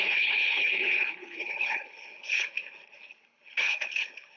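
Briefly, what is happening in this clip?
A race car at speed.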